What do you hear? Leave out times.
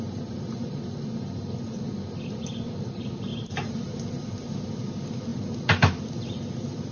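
Egg-battered bread slices shallow-frying in oil in a nonstick pan, over a steady low hum.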